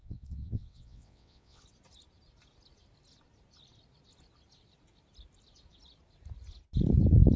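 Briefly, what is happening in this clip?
Small birds chirping faintly in short calls over intermittent low rumbles of wind on the microphone.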